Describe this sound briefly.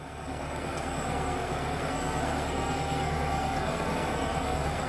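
MTZ 952.3 tractor's diesel engine running as it hauls a log-laden Palms forestry trailer.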